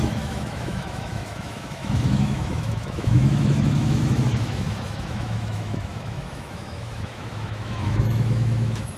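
Fire truck's diesel engine revving as the tower ladder pulls away through the intersection: a low engine drone that swells three times, loudest about three and a half seconds in.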